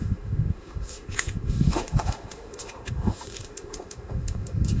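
Irregular light clicks and taps from handling plastic drinking straws and a hot glue gun on a tabletop while gluing.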